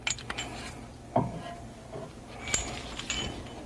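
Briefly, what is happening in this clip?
Metal clinking and clanking as a screw-type caliper piston tool is taken off a rear brake caliper and handled.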